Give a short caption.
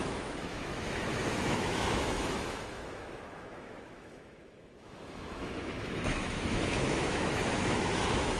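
Surf: waves breaking and washing back.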